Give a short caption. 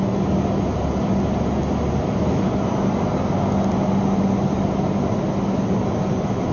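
Steady low mechanical rumble.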